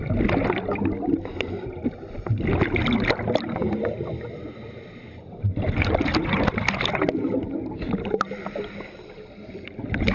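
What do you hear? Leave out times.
A scuba diver breathing through a regulator, heard underwater through a head-mounted camera housing.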